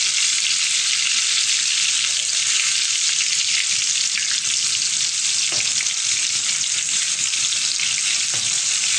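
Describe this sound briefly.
Batter-coated green chillies (chilli bajji) deep-frying in hot oil, a steady sizzle.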